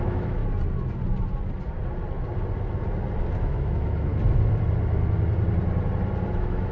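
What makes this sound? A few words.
bus engine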